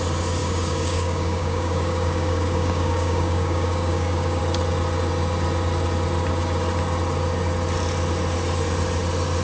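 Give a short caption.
Metal lathe running steadily with a strong low hum, while abrasive paper is pressed against a spinning tungsten button, adding a hissing rub that shifts several times as the paper is moved and changed.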